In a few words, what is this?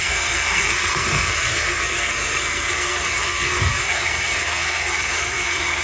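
stand mixer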